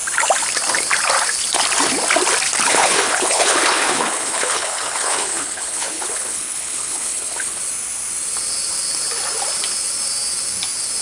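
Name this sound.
stream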